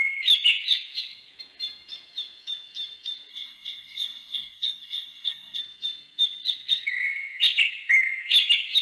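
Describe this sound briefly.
Lovebird chirping in quick, dense runs of high chirps.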